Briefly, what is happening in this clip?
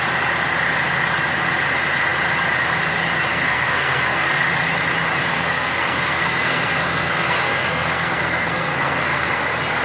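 Truck-mounted borewell drilling rig running steadily and loudly while drilling, with the hiss of compressed air flushing water and rock cuttings out of the borehole mixed into the engine noise.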